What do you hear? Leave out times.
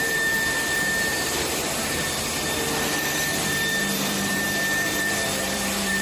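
Machine-shop noise of CNC vertical machining centres running: a steady hum under one steady high tone.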